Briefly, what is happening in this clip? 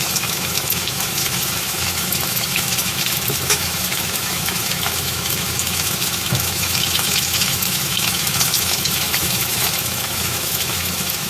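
Eggplant omelette patties (tortang talong) sizzling as they shallow-fry in bubbling oil: a steady hiss with scattered crackles and pops.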